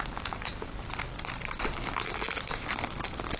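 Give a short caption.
Plastic shrink-wrap on a five-pack of DVD-RW cases being picked at and peeled off by hand.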